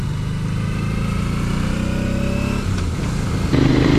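Motorcycle engine pulling and rising in pitch as it accelerates. There is a short break about three seconds in, then it runs louder near the end.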